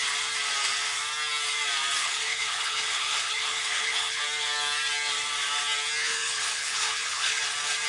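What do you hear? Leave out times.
Braun Series 5 5018s electric foil shaver running steadily against the face and neck, a constant motor hum.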